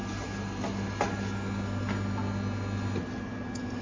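Eversys Enigma super-automatic espresso machine pulling a shot, its pump giving a steady low hum that cuts off about three seconds in as the extraction finishes. A couple of light clicks come from the machine.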